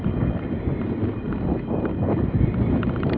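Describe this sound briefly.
Wind buffeting the microphone and water rushing past the hulls of a Nacra 20 FCS foiling catamaran sailing at speed.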